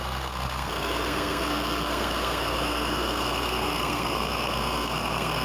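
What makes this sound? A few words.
tractor engine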